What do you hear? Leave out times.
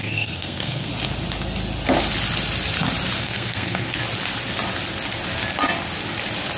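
Ground onion and garlic sizzling in hot oil in a nonstick wok, stirred with wooden chopsticks that click and scrape against the pan now and then.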